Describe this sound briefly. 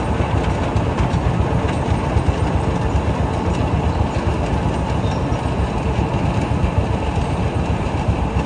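Stacker-reclaimer and belt conveyor machinery in a limestone storage hall, running with a steady mechanical rumble.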